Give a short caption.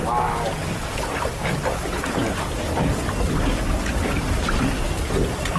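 Steady low outdoor rumble of moving water and air around a small aluminium boat, with a few light knocks and clicks of tackle on the hull.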